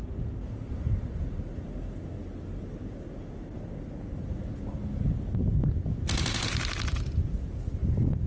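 Wind buffeting the microphone, a low rumble that swells and fades. About six seconds in comes a rapid rattle of clicks lasting under a second, the loudest sound.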